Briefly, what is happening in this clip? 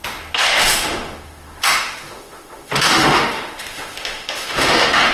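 A half-inch socket on a ratchet tightening the crimped lock nuts of a carbide runner on a plastic snowmobile ski. Irregular scrapes and knocks follow as the ski and runner are shifted on the workbench.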